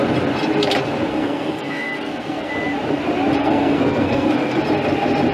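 Cat dozer's diesel engine running steadily under the cab, easing off briefly about one and a half seconds in and then picking up again. Two short high beeps sound about a second apart in the middle.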